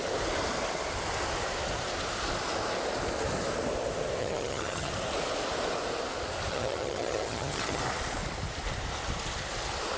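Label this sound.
sea waves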